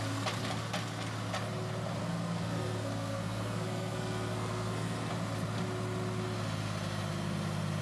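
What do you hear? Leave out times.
2005 Case 435 skid steer's 3.4 L three-cylinder turbo diesel running steadily while the machine is driven and turned.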